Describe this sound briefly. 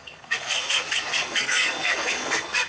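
Domestic ducks quacking.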